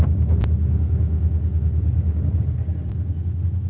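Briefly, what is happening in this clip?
Diesel locomotive running under way.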